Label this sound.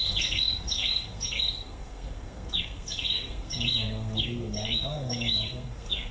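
bird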